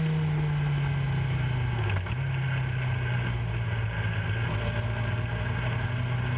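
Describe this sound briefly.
Motorcycle engine running at road speed.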